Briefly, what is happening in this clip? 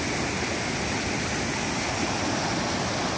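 Flash-flooded creek rushing, a loud steady wash of fast, turbulent floodwater.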